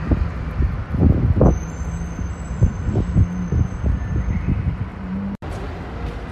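City street traffic: a bus engine running close by, a steady low hum that edges up in pitch near the end, over rumble and a few low thumps. It cuts off suddenly about two-thirds of the way in, leaving quieter street noise.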